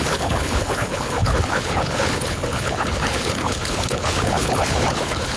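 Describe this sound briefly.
A hunting dog panting close by, over the steady rustle and crunch of footsteps through grass and brush.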